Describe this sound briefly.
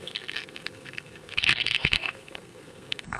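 Water rushing and crackling against an underwater action camera's waterproof housing as it is pulled through the water on a fishing line behind a lure.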